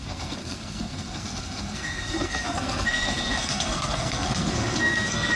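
Severn Lamb miniature steam locomotive and passenger carriage approaching and running past close by, growing steadily louder, with clicking from the wheels on the track. A thin high squeal comes and goes in the second half.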